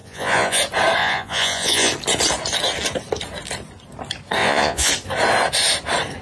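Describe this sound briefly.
Close-up eating sounds.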